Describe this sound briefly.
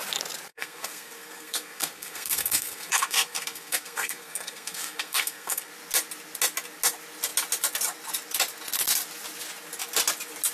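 Many irregular sharp clicks and snaps, often in quick clusters, as a screwdriver and hands work at the edge of an opened flat-screen TV's metal frame and plastic parts. A faint steady hum lies underneath.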